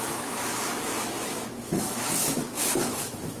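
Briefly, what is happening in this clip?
Cardboard packaging rubbing and scraping as a metal-cased filament dryer is slid out of its shipping box and the foam packing is pulled free.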